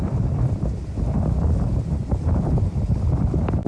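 Wind buffeting the phone's microphone: a loud, gusting low rumble that rises and falls unevenly. A short knock near the end.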